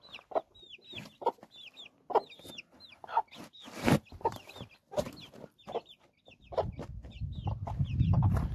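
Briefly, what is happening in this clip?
A mother hen clucking while her chicks peep almost without pause, many short high peeps that each fall in pitch, broken by a few brief rustling noises.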